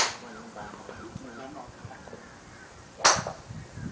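Two sharp cracks of golf clubs striking balls, about three seconds apart.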